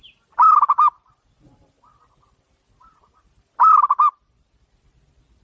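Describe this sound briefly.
Zebra dove (perkutut) cooing.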